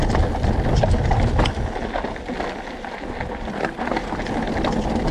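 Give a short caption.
Wind buffeting the microphone of a mountain bike ride-along camera, over the rumble of tyres rolling on loose, rocky dirt, with scattered sharp clatters from the bike over rocks.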